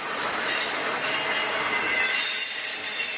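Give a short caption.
Freight train cars rolling past, their steel wheels squealing against the rails in several thin high tones over a steady rumble.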